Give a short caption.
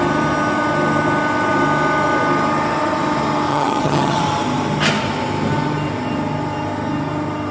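Hydraulic guillotine shear's electric motor and oil pump running steadily: a continuous hum with a few held whine tones.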